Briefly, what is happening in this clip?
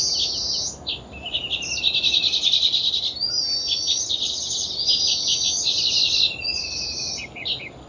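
Weaver birds chattering and singing.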